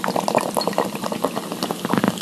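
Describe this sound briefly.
Molson Canadian lager being poured from the can into a pint glass, the foaming head fizzing with a dense crackle of fine pops.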